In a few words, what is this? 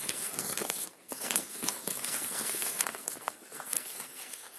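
paper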